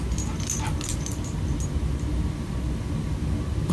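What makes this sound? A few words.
dog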